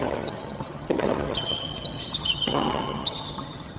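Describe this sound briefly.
Tennis rally on an indoor hard court.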